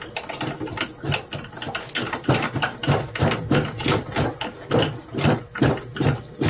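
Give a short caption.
Small hand screwdriver turning a machine screw into a metal housing in a plastic RC model tail.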